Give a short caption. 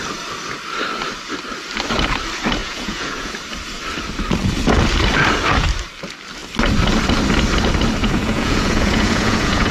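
Mountain bike descending a rough, rocky dirt trail: tyres on dirt with the bike knocking and rattling over bumps and drops.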